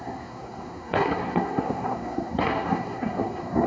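Fireworks going off: two sharp bangs about a second and a half apart, each trailing off in an echo, with smaller pops between and after them.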